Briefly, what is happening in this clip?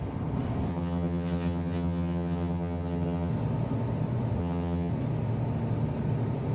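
Interior of a MAN A22 Euro 5 city bus under way: its diesel engine running steadily with road noise. A faint high whine rises and falls a few times, and short knocks and rattles come now and then.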